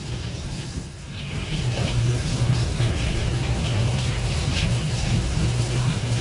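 Kitchen faucet running into the sink while a fish is rinsed by hand under the stream. The water dips briefly about a second in, then runs louder and steady.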